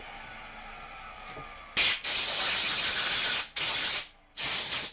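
Milling machine spindle winding down with a faint falling whine, then a compressed-air blow gun blasting three times, the first blast about a second and a half long and the other two short, blowing aluminium chips off a freshly milled cast aluminium cylinder block.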